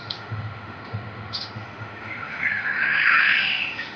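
Fire truck's diesel engine running low as the tractor-drawn ladder truck starts to move off, with a few light ticks and a short hissing rush about three seconds in.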